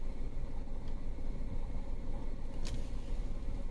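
Car engine idling in neutral, a steady low rumble heard from inside the cabin, with a single sharp click about three seconds in.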